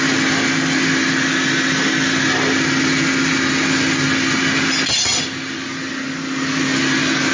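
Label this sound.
steel plate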